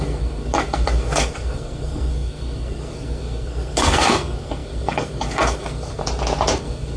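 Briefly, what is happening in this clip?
Thin plastic bag crinkling, with irregular clicks and rustles as crumbly, moist tapioca is shaken out of it into a nonstick frying pan.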